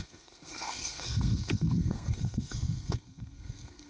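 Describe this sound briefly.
Short-handled hoe chopping into dry earth while digging open an animal burrow.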